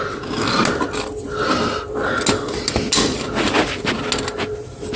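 Wrench clinking on a bolt and the steel mower deck: a few sharp metallic clicks with faint scraping between them.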